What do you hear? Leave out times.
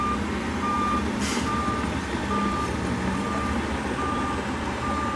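Diesel dump truck driving past with its engine running loud.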